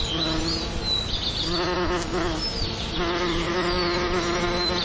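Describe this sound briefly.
Bees buzzing.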